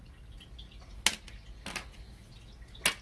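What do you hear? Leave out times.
Light handling knocks on a wooden tabletop.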